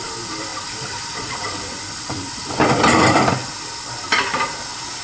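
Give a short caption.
Kitchen tap running steadily into a sink as a plate is hand-washed under the stream.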